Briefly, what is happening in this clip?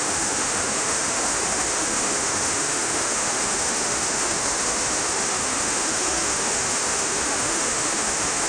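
Pond outlet waterfall pouring in a steady, unbroken rush of water, running high and full after heavy rain.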